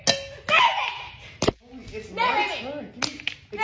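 Excited voices of a young man and woman, with a few sharp claps or smacks.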